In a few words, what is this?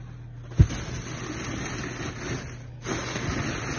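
packing material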